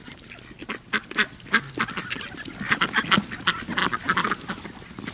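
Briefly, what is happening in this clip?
Ducks quacking.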